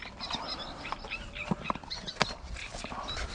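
Handling sounds as a fishing measuring mat is taken out and unrolled on a boat deck: rustling with a few sharp knocks, the loudest about one and a half seconds in and again half a second later. Birds chirp in the background.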